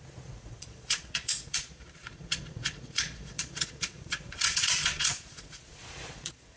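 Light metallic clicks and taps of hand tools against engine parts, irregular at first, with a quick run of clicks about five seconds in and a short rubbing sound just after.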